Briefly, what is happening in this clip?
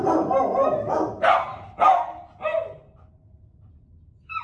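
Dog barking in runs.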